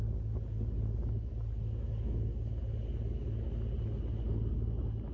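Passenger ferry's engines running with a steady low throbbing drone, over the rush of the churned-up wake. A faint thin high whine sounds for a few seconds in the middle.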